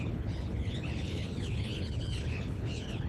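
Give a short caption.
Many birds chirping and calling at once, a dense chorus of short high chirps, over a steady low rumble.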